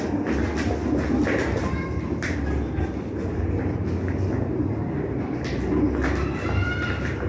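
Flock of domestic pigeons feeding at a seed bowl: many quick clicks of beaks pecking grain, with low pigeon cooing underneath and a brief higher call near the end.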